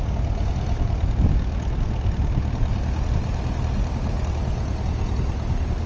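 1948 International H tractor's four-cylinder engine running steadily as the tractor drives slowly along, with a short gust of wind on the microphone at the very start.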